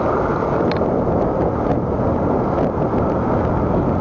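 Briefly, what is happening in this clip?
Steady, dull wind rush and road noise buffeting an SJCAM SJ5000X Elite action camera's microphone while riding an electric scooter along a road.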